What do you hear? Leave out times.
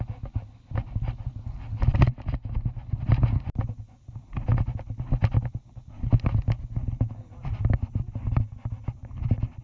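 Irregular knocks, scuffs and low thuds of footsteps scrambling over rock, with a body-worn GoPro camera jostling as the wearer climbs.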